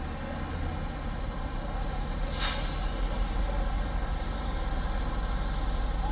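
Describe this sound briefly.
Tour bus engine running.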